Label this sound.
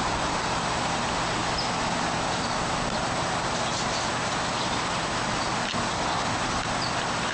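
ambient noise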